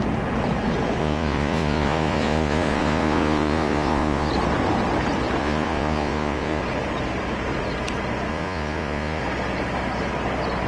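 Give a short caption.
Engine of a mobile boat hoist (travel lift) running steadily, with wind noise on the microphone.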